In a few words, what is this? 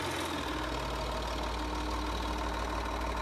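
diesel engine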